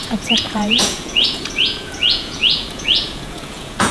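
A bird singing a quick series of short rising whistled notes, about nine of them, two to three a second.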